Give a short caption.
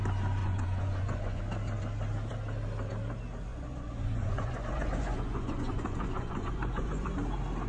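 Small crawler bulldozer's diesel engine running under load as it pushes soil, with a dense clatter, its note and loudness shifting a few times as the load changes.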